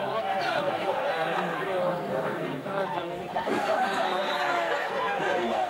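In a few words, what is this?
chatter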